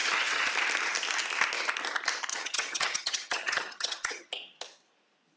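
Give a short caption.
Audience applauding.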